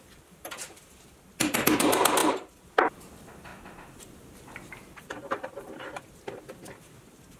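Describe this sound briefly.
Wheels and axle parts of a pressed-steel Tonka toy truck clicking and rattling as the wheels are fitted onto the axles.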